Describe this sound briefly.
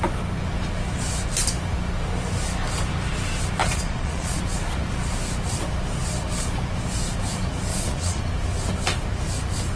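Hands rubbing and smoothing over the surface of a clay sculpture, a soft ragged brushing, with a few sharp light clicks scattered through it. A steady low hum runs underneath.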